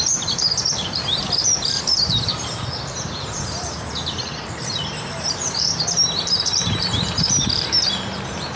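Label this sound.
songbirds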